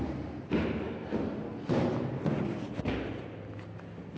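Footsteps climbing stone stairs: a thud about every second, each fading in the stairwell, with a sharper knock near the end.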